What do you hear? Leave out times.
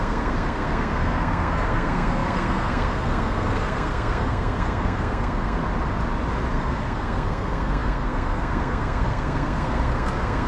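Steady city street traffic noise: cars and buses running along the road beside the footpath.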